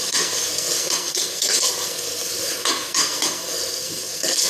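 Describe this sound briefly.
Chopped tomatoes, onions and peas frying in oil in a pressure cooker with a steady sizzle.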